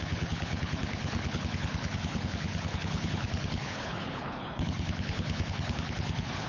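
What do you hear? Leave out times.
Machine guns firing on a range.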